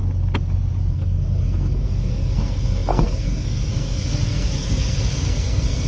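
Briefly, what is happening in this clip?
Compressed air hissing from a leak at a heavy truck's air-operated engine fan clutch, which the owner puts down to a blown gasket at a joint of the clutch.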